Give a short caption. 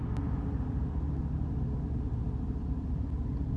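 Claas Lexion combine harvester engines running.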